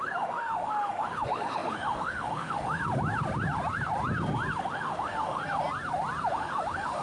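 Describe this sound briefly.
Several emergency vehicle sirens sounding at once, rapid up-and-down yelps overlapping, with slower falling wails among them.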